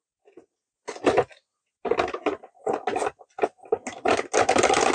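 Cardboard box being opened by hand: its end flap scraped and pried open, with crinkling of the cardboard and plastic packaging inside, in quick irregular bursts. It starts about a second in and is busiest near the end.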